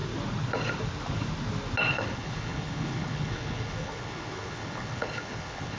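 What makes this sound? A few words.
plastic bag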